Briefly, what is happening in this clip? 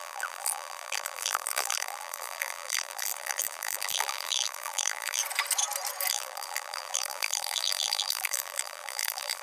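Scattered light clicks, taps and small rattles of a subwoofer's panels, wires and amplifier plate being handled and pulled out of its cabinet during disassembly.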